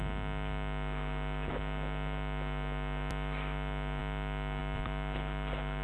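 Steady electrical mains hum in the microphone, with a couple of faint keyboard clicks as characters are typed.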